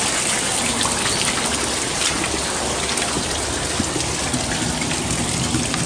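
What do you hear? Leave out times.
Water trickling and dripping steadily over mossy rock, with a few sharp drip-like clicks.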